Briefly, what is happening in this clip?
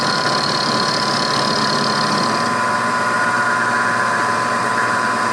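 Milling machine with an end mill cutting steel, taking a facing cut: a steady machine whine made of many tones. A higher whine drops out and comes back a few times.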